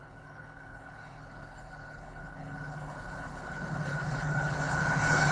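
Freightliner Class 70 diesel locomotive approaching at the head of a container train: a low engine drone with a high whine above it, getting steadily louder as it nears.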